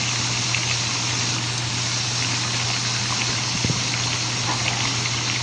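Sardine broth boiling steadily in a wok: a constant bubbling hiss over a steady low hum.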